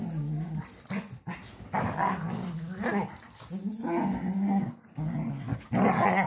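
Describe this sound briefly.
Dogs play-wrestling, a German shorthaired pointer among them.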